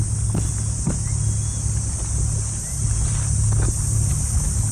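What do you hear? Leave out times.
Footsteps on a concrete pier, a few irregular scuffs and knocks, over a steady high-pitched drone of insects.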